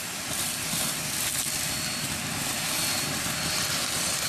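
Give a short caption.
VonHaus 800W ash vacuum running steadily while its crevice nozzle sucks wood ash and cinders out of a log burner's firebox, the motor's drone overlaid with constant crackling and rattling as debris is pulled up the hose.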